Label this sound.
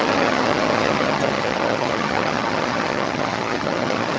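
ambient noise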